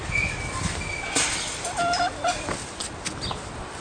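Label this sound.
chicken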